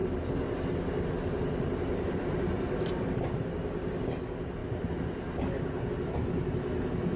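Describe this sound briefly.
Indian Railways electric locomotive and passenger coaches rolling past close by: a steady loud rumble of wheels on rail with a droning tone and a few sharp clicks.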